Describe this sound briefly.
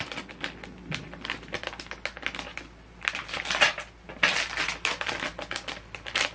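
Clear plastic packaging bags crinkling and rustling as they are handled and shuffled, with irregular light taps and clicks.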